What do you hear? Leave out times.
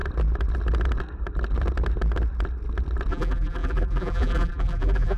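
Mountain bike descending a rough dirt trail, heard through an action camera: steady rumble and wind buffeting on the microphone, with constant rattling knocks as the bike jolts over the ground.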